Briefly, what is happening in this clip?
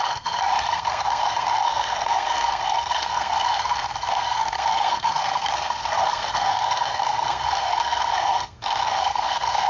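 Comandante C40 hand coffee grinder grinding coffee beans in its Nitro Blade conical steel burrs as the handle is cranked: a steady rattling, scraping grind with a few brief breaks.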